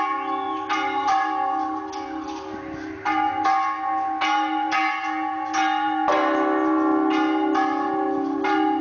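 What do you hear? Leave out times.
Church bells pealing a repique, the rapid festive ringing of several bells that calls to mass.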